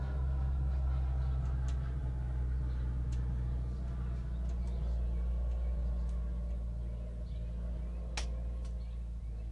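Steady low drone in the cockpit of a small aircraft in flight, with a few faint ticks and one sharp click about eight and a half seconds in.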